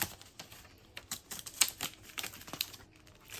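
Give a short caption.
Plastic crinkling and sharp clicking as rigid plastic accessory pieces are handled.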